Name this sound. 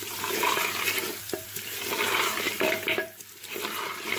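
frying meat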